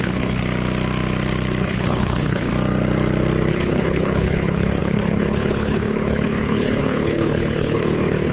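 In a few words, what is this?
trike engine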